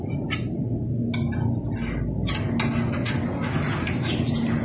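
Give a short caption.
Table knife scraping and clicking against the sides of a metal loaf tin as it is run around the edge of set agar pudding to loosen it for unmoulding. Faint, irregular scratchy clicks.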